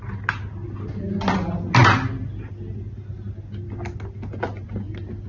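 Handling noises from a plastic bottle and a hot glue gun: scattered light clicks and taps, with one louder rustle about one and a half seconds in.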